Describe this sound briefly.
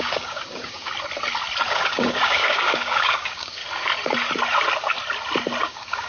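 Shallow pond water sloshing and gurgling as hands and bamboo polo fish traps are worked in it.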